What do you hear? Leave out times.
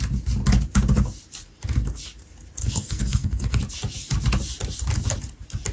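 Typing on a computer keyboard: runs of quick keystrokes with brief pauses between them.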